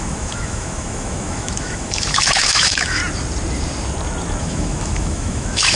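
Flathead splashing and thrashing in shallow water while held by the lip, in two short bursts about three and a half seconds apart.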